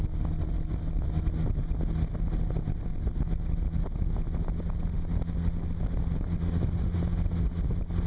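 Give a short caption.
A jon boat's outboard motor revving up.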